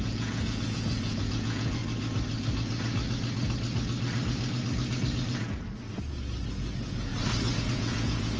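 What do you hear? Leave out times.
Engine of a lifted squarebody Chevrolet Suburban running as the truck creeps its front tyre up onto a stack of cinder blocks.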